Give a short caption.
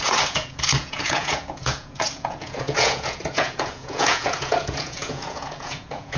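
Hockey card boxes and foil packs being handled on a glass counter: scattered taps, clicks and brief rustles.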